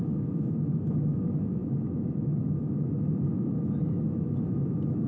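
Cabin noise of an Airbus A320-family jet airliner in cruise: the engines and the air rushing past the fuselage make a loud, even, low rumble, with a faint steady hum above it.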